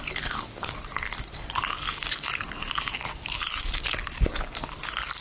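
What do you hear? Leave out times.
Close-miked mouth sounds of a person chewing and biting soft wurstel (frankfurter sausage), a continuous run of irregular moist clicks and smacks with a few louder bites.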